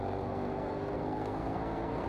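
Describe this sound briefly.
KTM 950 SMR's V-twin engine running under way with heavy, constant wind rush on the microphone.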